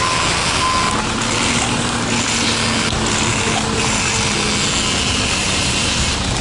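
Small DC motor of a homemade toy tractor running, a steady whirring hiss with brief dips, as its wheels spin in wet mud.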